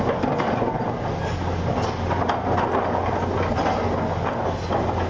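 Excavator's diesel engine working under load with a steady low drone, over repeated knocks and scraping of the steel bucket grinding against a large boulder.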